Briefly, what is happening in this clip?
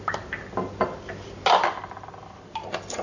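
A spoon, bowl and sauce bottles clinking and knocking while sauces are measured out by the tablespoon: a string of short, separate clicks and knocks.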